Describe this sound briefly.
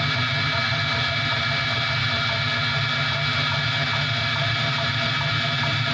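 3D printer running, a steady hum and whine of its motors and fans.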